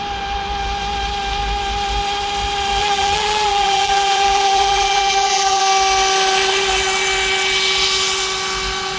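Electric 3S RC speedboat running flat out at full throttle: a steady high-pitched motor and propeller whine that swells as the boat passes closest about five and a half seconds in, then fades as it moves away.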